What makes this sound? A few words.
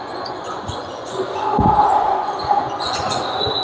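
basketball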